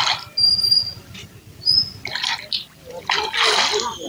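Hooked fish splashing and thrashing at the surface of a pond, in three short bursts: one at the start, one about halfway through, and a longer one near the end.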